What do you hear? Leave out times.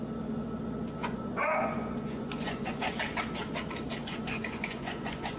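Plastic spoon tapping and scraping against a foil-lined baking sheet as a ketchup glaze is spooned and spread over a meatloaf.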